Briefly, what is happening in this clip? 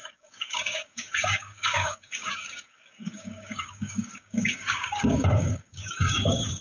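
Dishes washed by hand in a kitchen sink: intermittent scrubbing and splashing water, with heavier bumps of pots and pans being handled a few times.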